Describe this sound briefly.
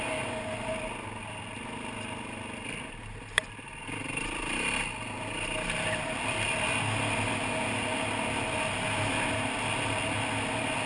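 Yamaha WR450F dirt bike's four-stroke single-cylinder engine running as the bike is ridden along a dirt trail, rising and falling with the throttle.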